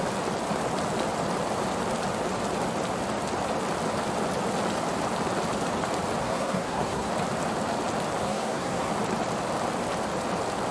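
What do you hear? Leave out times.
Heavy rain falling steadily on the pavement of a parking lot: an even, unbroken hiss of many drops.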